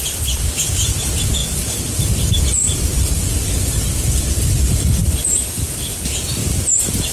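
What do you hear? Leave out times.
Small songbirds chirping.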